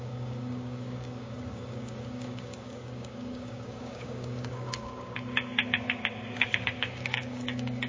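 Bat echolocation calls made audible by a bat detector, heard as rapid, irregular clicks that are faint at first and grow loud about halfway through, over a steady low electrical hum.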